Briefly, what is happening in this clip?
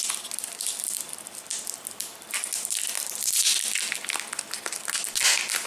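Plastic candy wrapper crinkling and tearing as a pack of chewy sweets is opened and a wrapped piece unwrapped, in irregular runs of crackles.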